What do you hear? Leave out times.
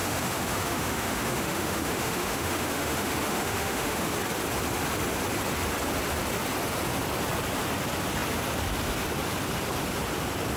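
Floodwater rushing through the rapids of a rain-swollen creek: a loud, steady rush of water.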